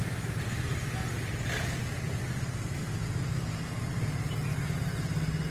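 A vehicle engine running steadily, a low even hum.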